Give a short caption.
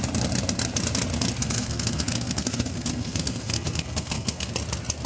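Pro Nitrous drag-race V8 engines: a burnout with the engine revving up and down.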